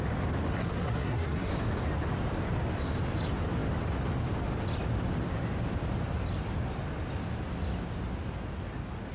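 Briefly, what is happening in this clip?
Outdoor ambience.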